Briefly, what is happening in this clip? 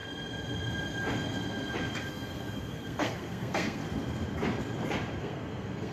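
Siemens Desiro multiple-unit train pulling away along the platform.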